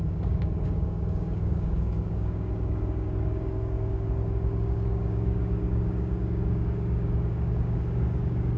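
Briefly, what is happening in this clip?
Pickup truck towing a trailer at highway speed, a steady engine and road drone.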